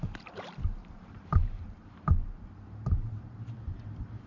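Several sharp knocks and thumps on a kayak's hull, roughly one a second, with light water sloshing as a hooked fish is brought alongside.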